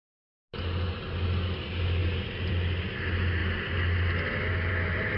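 Silence for about a second, then a motor boat under way: a loud, steady engine and water noise with a low pulsing about one and a half times a second.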